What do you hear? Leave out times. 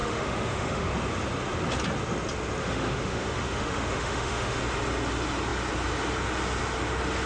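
Cat 312B tracked excavator running steadily, its diesel engine working with the clatter of the steel tracks as it moves. A few sharp metal knocks come through.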